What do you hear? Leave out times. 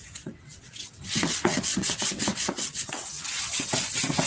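Wet sandpaper rubbing in quick back-and-forth strokes on a plastic monoblock chair, wet-sanding off the weathered surface layer that muriatic acid has softened.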